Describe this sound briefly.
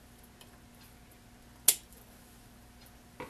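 Hand tools being handled on a workbench: one sharp metallic click.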